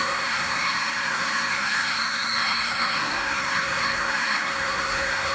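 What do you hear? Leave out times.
Handheld rotary tool running at a steady high speed, its abrasive wheel grinding the paint on a die-cast model car body.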